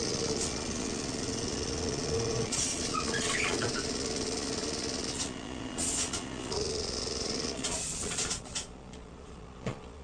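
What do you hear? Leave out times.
Tire-changing equipment running in a mobile tire-service van.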